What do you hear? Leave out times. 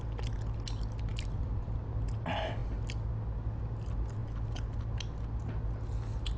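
Chewing of stir-fried pork intestines (gopchang bokkeum), full of short wet mouth clicks and smacks, over a steady low hum.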